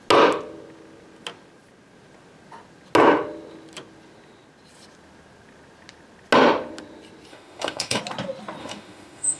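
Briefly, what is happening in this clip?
Hand woodworking with a chisel: light scraping and paring on wood.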